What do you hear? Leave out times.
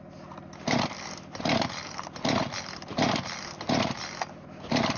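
Stihl two-stroke chainsaw being pull-started cold.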